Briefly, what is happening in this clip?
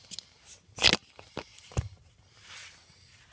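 Scattered knocks and clicks of someone moving about and handling things.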